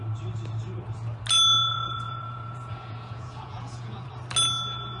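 Pink pet call bell (a desk service bell) pressed twice by a rabbit, about three seconds apart; each press gives one bright ding that rings on and fades away.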